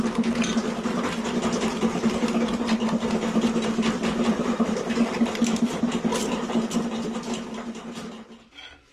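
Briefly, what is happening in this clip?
Electric drain-cleaning machine running with its cable spinning inside the sewer line.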